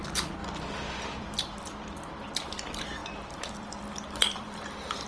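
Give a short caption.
People eating by hand.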